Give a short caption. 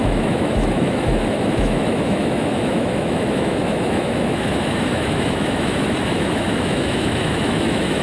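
Steady in-flight noise of an Aeroprakt A22 Foxbat light aircraft: engine and propeller drone under heavy wind rush on the microphone.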